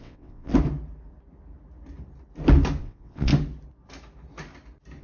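Metal folding clothes drying rack being handled and adjusted: three loud knocks, about half a second in and twice around two and a half to three and a half seconds in, among lighter clicks and rattles.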